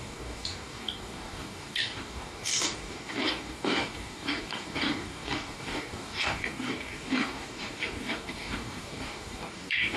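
Close-up chewing of king crab and prawn meat: irregular wet mouth sounds, several a second, in the middle stretch. A few sharp clicks come with them, the loudest one near the end.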